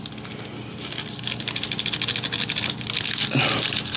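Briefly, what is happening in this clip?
Instant ramen seasoning powder being shaken from a torn foil packet onto dry noodles in a bowl.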